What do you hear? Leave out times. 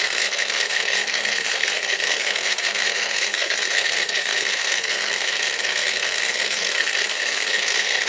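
Dozens of small clockwork metronomes are set ticking one after another.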